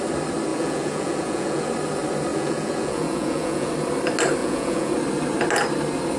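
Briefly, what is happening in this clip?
Hot steel T-nuts quenched in linseed oil.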